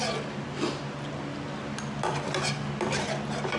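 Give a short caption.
Cutlery clinking and scraping against bowls and dishes during a meal, in irregular clusters of sharp clinks.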